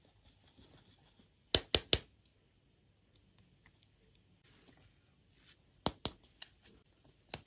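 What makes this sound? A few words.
candy wrapper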